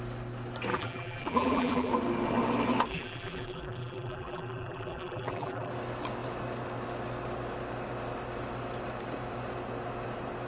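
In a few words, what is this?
can sealer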